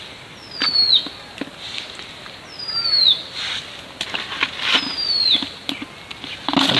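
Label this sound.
bird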